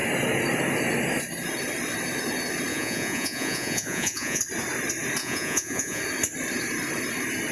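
Robotic biscuit packing line running: steady machinery noise from the conveyors and pick-and-place loaders, with a run of sharp clicks between about 3.5 and 6.5 seconds in.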